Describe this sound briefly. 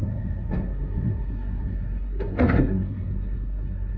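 Hitachi ZX130LCN-6 14-tonne excavator's diesel engine running under load while the boom and bucket are worked hydraulically, with several sharp knocks.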